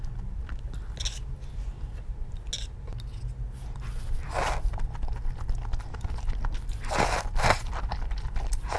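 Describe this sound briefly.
A person eating, chewing and biting into crunchy food.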